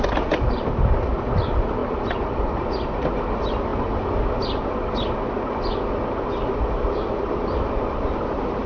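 Marti rental electric scooter rolling along a paved bike path: a steady low rumble and rattle from the small wheels, with a few sharp clicks about half a second in. A string of short high chirps, each falling in pitch, repeats through the middle.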